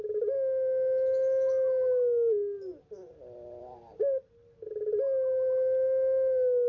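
Puter pelung dove (a domestic ringneck dove, Streptopelia risoria) cooing: two long calls, each a few short rising notes followed by a loud held note of about two seconds that drops in pitch at its end.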